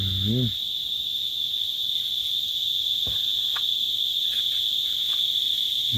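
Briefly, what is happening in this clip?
Insects chirring outdoors.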